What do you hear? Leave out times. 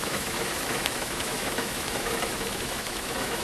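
Rain falling steadily against a window: an even hiss dotted with small drop ticks.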